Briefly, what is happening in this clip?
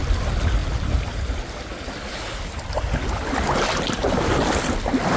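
Water of a flooded stream rushing and splashing, a continuous noisy wash.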